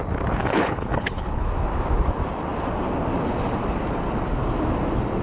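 Wind rushing over the camera microphone on a fast-moving electric mountain bike, over a steady low rumble of tyres on pavement. The bright hiss gusts twice in the first second, then drops away, leaving mostly the duller rumble.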